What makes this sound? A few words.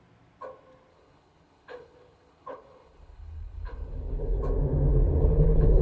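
clock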